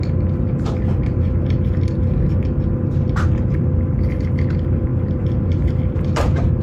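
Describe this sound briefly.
Cat chewing dry kibble: irregular small crisp crunches over a steady low hum.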